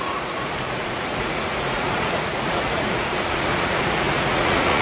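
Crowd noise in an indoor pool hall: an even hiss of audience cheering and chatter that slowly grows louder.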